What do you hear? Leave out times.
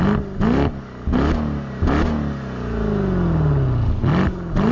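Alpina B5 BiTurbo V8 through a mariani sport exhaust: accelerating hard with the pitch climbing and dropping at gear changes.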